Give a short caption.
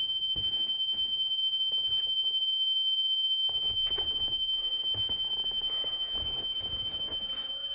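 A steady, high-pitched ringing tone, a film sound-design effect.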